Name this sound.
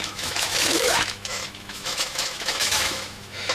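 plastic bag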